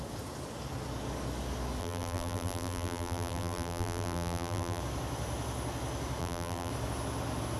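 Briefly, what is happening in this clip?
Heavy truck's diesel engine and road noise heard from inside the cab while driving. The engine note is steady with a faint high whine that slowly climbs.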